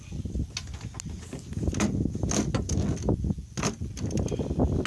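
Wind buffeting the microphone in gusts, mixed with scattered sharp clicks and knocks.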